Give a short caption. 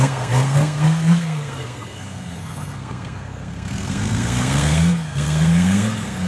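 Land Rover Defender's Td5 five-cylinder turbodiesel revving hard under load as it climbs a steep rocky slope, engine speed rising and falling in quick repeated bursts of throttle.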